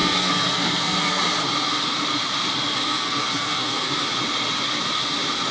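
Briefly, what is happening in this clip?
A large vertical band saw running steadily and cutting through a thick slab of rain tree timber, a continuous hiss with steady tones.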